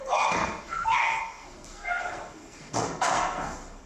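Children imitating animal cries: several short, high-pitched bark-like yelps, the loudest pair near the end.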